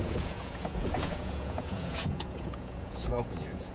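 Steady low hum of a car's engine and tyres heard from inside the moving cabin, with a few brief voices.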